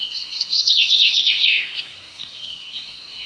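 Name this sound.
bird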